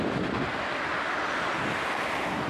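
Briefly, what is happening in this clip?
Diesel engines of a Kobelco hydraulic excavator and a Mack dump truck running steadily, the excavator working as it digs fill and swings its loaded bucket over the truck bed.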